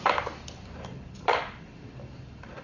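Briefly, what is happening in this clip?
Hard plastic lids, cones and sliders of a Trixie Dog Activity Flip Board clacking and knocking as a small dog noses and paws at them for treats: irregular sharp clicks.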